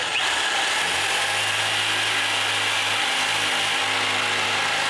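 Ryobi corded jigsaw running steadily without a break, its blade cutting through the wooden base of a dresser.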